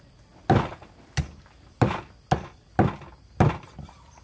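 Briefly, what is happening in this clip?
Meat cleaver chopping through a rack of goat ribs on a wooden chopping block: a run of about six heavy chops, a short pause.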